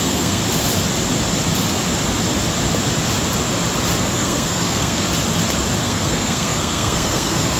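Steady insect chorus in outdoor ambience: an even, unbroken hiss with a high steady buzz.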